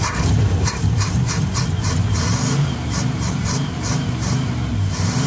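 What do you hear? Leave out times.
A box Chevy's engine running steadily.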